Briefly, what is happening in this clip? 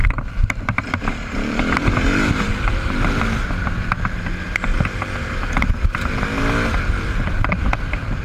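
Dirt bike engine running and revving up and down as the bike is ridden over a rough trail.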